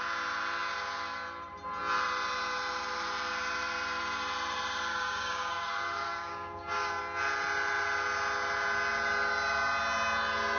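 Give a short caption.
Diesel locomotive horn of a Maine Eastern Railroad train sounding for a level crossing: three long, loud blasts with short breaks between them.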